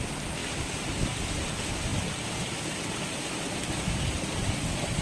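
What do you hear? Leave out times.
Dense crowd of red tilapia thrashing at the water surface: a steady churning splash like heavy rain.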